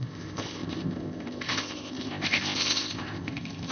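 Hanging metal chains jangling and clinking in several short bursts over a low, steady hum.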